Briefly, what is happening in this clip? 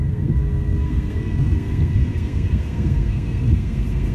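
On-board sound of a Northern Class 331 (CAF Civity) electric multiple unit slowing into a station: a steady rumble of wheels on rail.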